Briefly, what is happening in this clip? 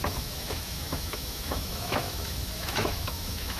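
Acrylic amplifier-rack panels handled and set in place: a dozen or so light, irregular clicks and knocks, over a steady low hum.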